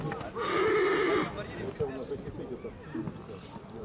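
A horse whinnies once, loudly, for about a second with a wavering pitch.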